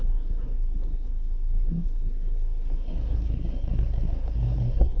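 Car engine running steadily, heard from inside the cabin as a low rumble, with a sharp click just after the start and a brief knock about four and a half seconds in.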